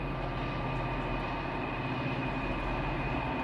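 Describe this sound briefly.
Eight Norfolk Southern diesel locomotives of a helper set running together, a steady engine drone with a few constant tones over it.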